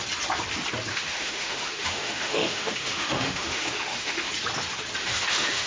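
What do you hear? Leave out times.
Pigs feeding on breadfruit leaves: chewing, crunching and snuffling with many scattered small clicks and knocks, and occasional short grunts.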